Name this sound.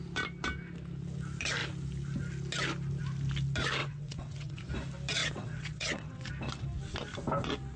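spatula on wok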